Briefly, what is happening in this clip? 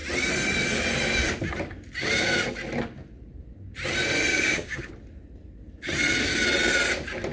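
LEGO Mindstorms NXT servo motors whirring, driving a small robot car in stop-and-go moves.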